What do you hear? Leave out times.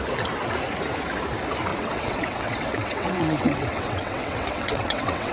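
River water flowing in a steady rush.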